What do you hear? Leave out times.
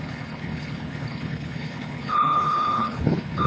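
JCB Skidster skid-steer loader's diesel engine running.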